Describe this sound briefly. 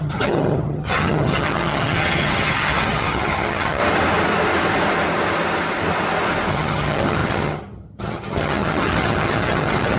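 Reciprocating saw (Sawzall) cutting through sheet-metal ductwork, the return boot under a furnace. A few short starts.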